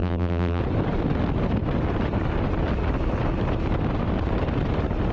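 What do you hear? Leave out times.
Steady wind buffeting the microphone at riding speed on a Can-Am Ryker 900 three-wheeled motorcycle, with a constant low drone of the vehicle and road underneath.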